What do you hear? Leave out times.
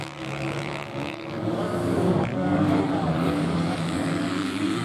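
Several motocross bikes' engines running hard in a pack on a sand track, overlapping drones that rise and fall in steps as riders open up and change gear.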